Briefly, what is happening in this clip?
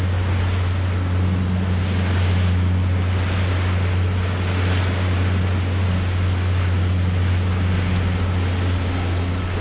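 Boat engine running steadily at speed, a low even hum, under the rush and splash of water along the hull and wind on the microphone.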